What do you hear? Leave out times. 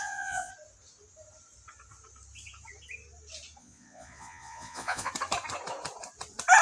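Dwarf white rooster crowing.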